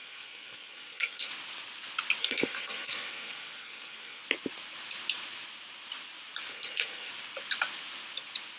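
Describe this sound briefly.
Computer clicking: small, sharp clicks in quick irregular runs, with pauses between runs, as a computer is operated.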